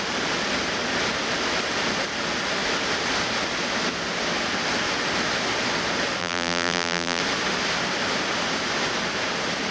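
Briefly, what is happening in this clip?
A waterfall plunging into a rocky pool, a loud, steady rush of falling water.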